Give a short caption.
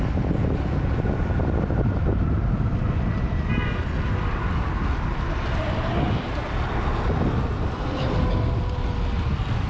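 Wind buffeting a helmet-mounted microphone during a ride on a Sur Ron Light Bee X electric dirt bike, a steady loud rumble, with a thin whine from the electric motor rising and falling with speed.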